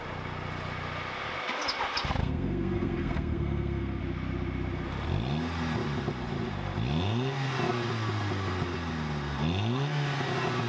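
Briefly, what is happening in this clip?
Mk5 VW Golf GTI's 2.0-litre turbocharged four-cylinder idling and revved over and over, each rev rising and falling. It is heard first through the stock exhaust.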